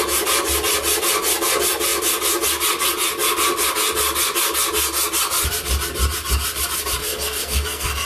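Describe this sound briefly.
Strip of sandpaper pulled rapidly back and forth around a wooden machete handle, shoe-shine style, making a steady rhythmic rasping of abrasive on wood.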